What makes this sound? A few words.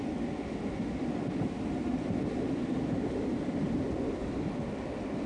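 tram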